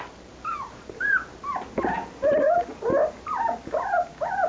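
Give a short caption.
A litter of standard poodle puppies whining, a stream of short squealing calls that bend up and down in pitch.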